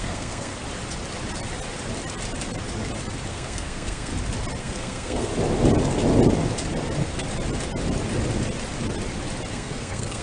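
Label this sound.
thunderstorm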